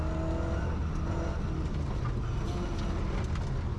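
Ford Escort Mexico rally car's engine running hard on a gravel stage, heard from inside the cabin, its pitch shifting in small steps. Beneath it runs a steady rush of tyres on loose gravel, with a few sharp ticks of stones striking the car.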